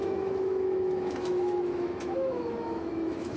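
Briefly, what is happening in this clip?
Electric train running at low speed into a station, its traction motor whine falling steadily in pitch as it brakes, over running rumble with scattered clicks from the wheels on the track.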